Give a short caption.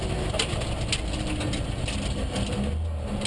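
Rally car engine and gravel noise heard from inside the cabin. The engine changes pitch and drops to lower revs while stones click against the car.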